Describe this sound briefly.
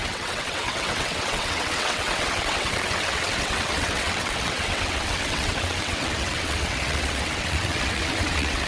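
Heavy rain pouring down on a city street as a steady hiss, with a low rumble of traffic underneath.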